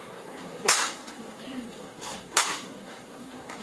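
Sharp, dry claps of a jukbi, the Korean Buddhist split-bamboo clapper, struck against the palm as a signal during the ritual: a light clap at the start, two loud ones about a second and nearly two and a half seconds in, and a faint one near the end.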